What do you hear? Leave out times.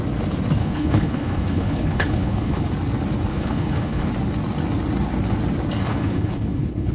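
Chicken gizzards and livers sizzling in their juices in a stainless steel pan, a steady frying noise, with a few sharp knocks of a spatula against the pan.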